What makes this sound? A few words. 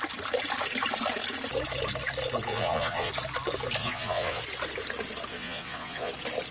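fountain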